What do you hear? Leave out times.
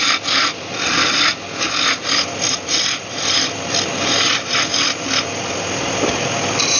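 Wood lathe turning a wooden sofa leg while a hand-held turning chisel scrapes and cuts the spinning wood.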